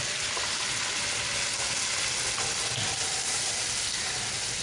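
Blended tomato-spice paste sizzling in hot butter and oil in a nonstick frying pan, stirred with a spoon, with a light tap about three seconds in.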